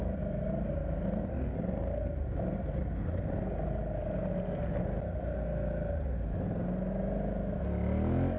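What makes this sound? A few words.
ATV engine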